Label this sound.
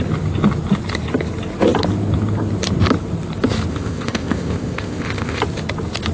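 car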